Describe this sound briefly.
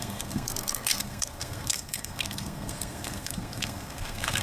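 Cooked crayfish shells being cracked and pulled apart by hand, giving many irregular sharp snaps and crackles.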